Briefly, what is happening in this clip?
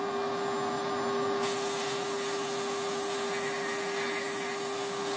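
Sandblast cabinet's blast gun hissing as grit blasts a rusty steel part, the hiss cutting out briefly several times when the trigger is let off, over a steady buzzing hum.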